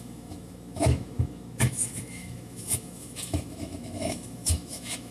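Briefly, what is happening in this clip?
Knife slicing raw potato on a plastic cutting board: scattered soft taps and scrapes as the blade goes through the potato and meets the board.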